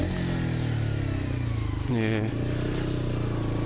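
Honda CBR125R's single-cylinder four-stroke engine running with a steady note while riding, heard from a helmet camera with road and wind noise.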